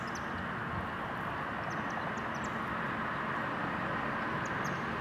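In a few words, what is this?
engine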